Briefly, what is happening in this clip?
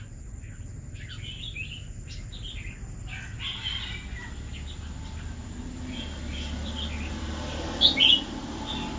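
Caged red-whiskered bulbul singing: short, bright chirping phrases in repeated bursts with pauses between them.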